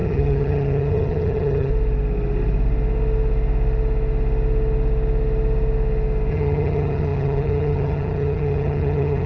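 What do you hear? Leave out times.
New Holland diesel tractor running steadily during tillage, a low engine rumble under a strong steady whine.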